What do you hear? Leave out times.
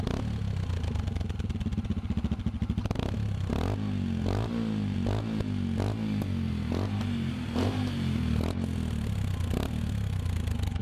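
Yamaha XT 125 X single-cylinder four-stroke engine running through a GPR Furore Nero aftermarket silencer, idling and revved in throttle blips.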